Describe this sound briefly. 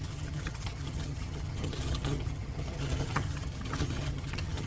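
Powdery crushed gym chalk being squeezed and crumbled between the hands: a faint, continuous run of soft, dry crunching and small crackles.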